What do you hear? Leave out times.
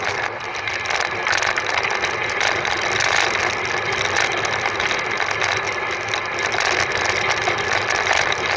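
Constant rush with rapid, irregular rattling and clicking from a bicycle and its handlebar-mounted camera shaking over the tarmac on a fast road descent.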